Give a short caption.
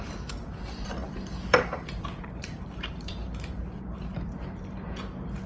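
A wooden spoon and chopsticks knocking and scraping against a ceramic bowl while rice and mapo tofu are mixed and eaten: scattered clinks.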